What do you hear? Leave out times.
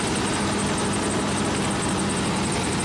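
1997 Ford F-150 engine idling steadily, heard close up in the engine bay, with the alternator charging the battery at about 14.3 to 14.9 volts.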